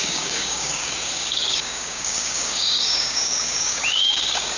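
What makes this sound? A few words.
water splashing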